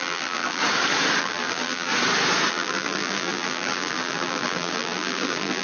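Steady rushing background noise with no distinct calls.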